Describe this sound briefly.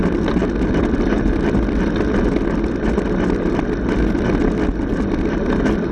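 Steady rush of wind on a bicycle-mounted camera's microphone together with the hum of tyres rolling on asphalt, from a road bicycle ridden at a constant pace.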